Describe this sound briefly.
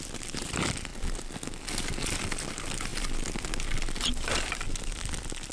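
Birch-bark kindling fire burning and crackling.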